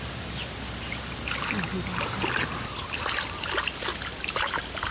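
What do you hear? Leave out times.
Hands squelching and sloshing through wet mud and shallow muddy water, faint, with scattered small splashes and slaps.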